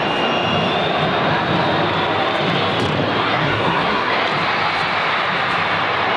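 Steady crowd noise in an ice hockey arena during play, with a faint sharp click about three seconds in.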